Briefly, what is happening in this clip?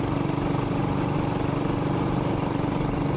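Trailmaster Hurricane 200X mini bike's single-cylinder four-stroke engine running under way at a steady, even speed.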